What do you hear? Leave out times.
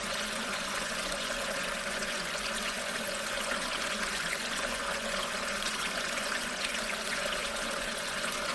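Steady, even sound of flowing water, like a running stream.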